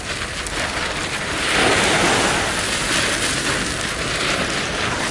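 Surf washing on the beach with wind rumbling on the microphone, the wash swelling louder about one and a half seconds in.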